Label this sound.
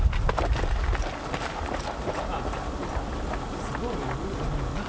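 footsteps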